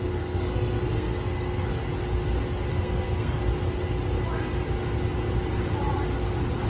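Steady low rumble with a constant faint hum, the background of a large indoor hall, and two faint short calls a little past the middle.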